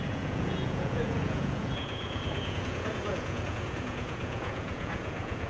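Busy street traffic noise with people's voices mixed in. A short high tone sounds about one and a half seconds in.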